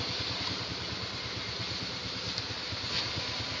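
An engine running steadily, a low rumble with a fast, even pulse, heard aboard a small river ferry under way.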